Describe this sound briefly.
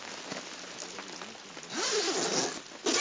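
Tent zippers being pulled and the heavy tent fabric rustling as the inner panels of a Dometic Hub air shelter tent are zipped and fitted. It comes as a string of short, irregular zipping and rustling bursts.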